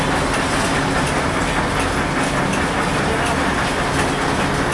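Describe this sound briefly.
Inside a LAZ 695T on the move, heard from the driver's cab: a steady running rumble and road noise with scattered rattles and knocks.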